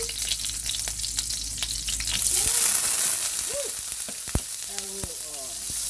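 Sliced onions dropped into hot olive oil in a skillet, sizzling steadily. The sizzle swells about two and a half seconds in and again near the end as more onions go in, with a few light clicks.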